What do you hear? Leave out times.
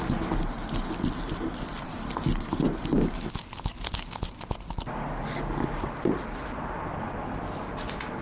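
A spatula working bean paste around a bowl while mixing in colouring: wet scraping and squishing, with many irregular sharp taps and clicks of the spatula against the bowl.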